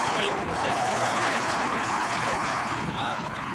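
Loud, steady road-traffic noise from vehicles on the bridge, easing off near the end, with voices talking over it and one short rising-and-falling vocal sound just before the end.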